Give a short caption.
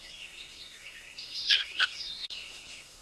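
Small birds chirping and squeaking.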